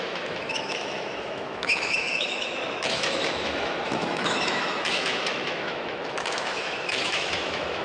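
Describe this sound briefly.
A frontón rally.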